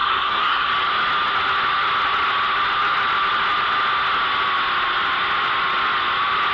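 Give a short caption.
Syma X8W quadcopter's brushed electric motors and propellers in flight, heard close up from the drone's own onboard camera: a loud, steady whine that wavers slightly in pitch.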